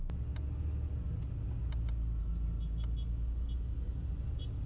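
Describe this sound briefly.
Inside a moving highway bus: a steady low rumble of engine and road noise, with a few faint clicks and rattles.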